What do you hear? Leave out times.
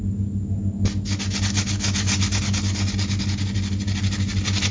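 Hand sanding on a small die-cast metal model car, a dense scratchy rubbing in two long spells with short clicks and taps around them, over a steady low hum.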